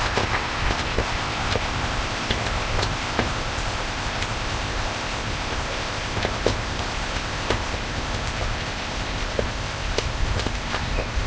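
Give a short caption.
Light rain falling steadily, with scattered single drops ticking through the even hiss.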